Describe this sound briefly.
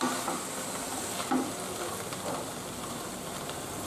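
Eggplant, peas and chopped spinach sizzling in oil in a non-stick kadai while the leaves are turned over by hand.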